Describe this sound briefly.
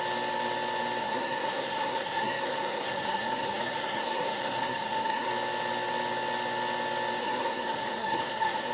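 A film projector running: a steady mechanical whir with a constant high whine over hiss. No race-car engines are heard.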